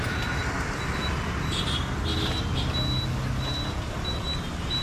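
Tuk-tuk (auto-rickshaw) engine running up close with a steady low rumble, a faint broken high-pitched beeping over it and a few light clicks near the middle.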